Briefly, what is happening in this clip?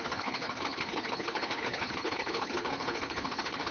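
Tractor-mounted crash barrier post driver hammering a steel guardrail post into the ground with rapid, steady blows.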